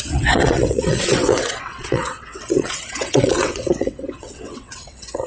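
Mountain bike riding over a rough dirt trail: tyre noise on the soil with irregular knocks and rattles from the bike, easing off for a second or so shortly before the end.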